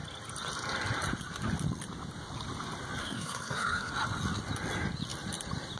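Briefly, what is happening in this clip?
A hooked alligator gar thrashing at the surface beside the boat.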